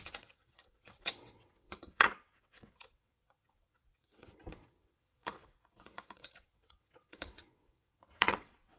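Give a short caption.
A metal tool prying a smartwatch's circuit board out of its plastic case: irregular clicks, scrapes and small plastic cracks, with a few sharper snaps as the board is levered free.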